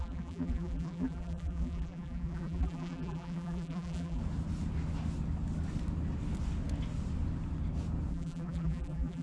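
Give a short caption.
An engine running steadily with a low, even hum that does not change in pitch, with light clicks over it.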